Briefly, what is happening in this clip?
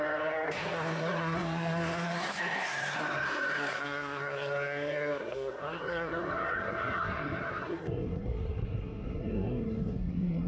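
A rally sprint car's engine revving hard inside the cabin, its pitch climbing and dropping as the driver works through the gears.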